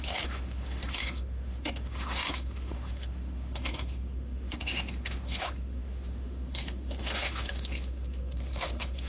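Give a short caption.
Irregular clicks, clinks and scrapes of shells and stones being handled and knocked together on a rocky tidal shore, over a steady low hum.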